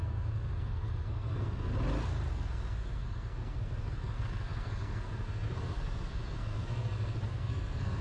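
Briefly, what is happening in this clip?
Ducati Monster's V-twin engine running as the motorcycle rides at low speed through city traffic.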